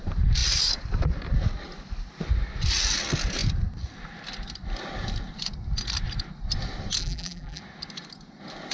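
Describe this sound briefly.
Metal climbing gear, carabiners and via ferrata lanyard hardware, clinking and rattling in irregular sharp clicks.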